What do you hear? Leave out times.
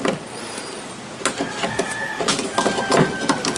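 Small clicks and scrapes of stranded wires being pushed into a convenience outlet's screw terminals and the terminals being worked, coming at irregular intervals.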